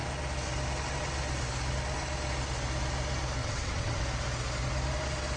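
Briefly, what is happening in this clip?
A machine running steadily at an even pitch, a constant loud drone with no change in speed.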